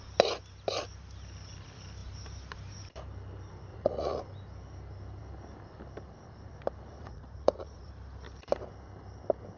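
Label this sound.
spoon scraping pan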